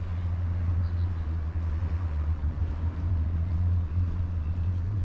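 Low, steady engine hum of a vehicle running close by, rising slightly in pitch near the end, over outdoor street noise.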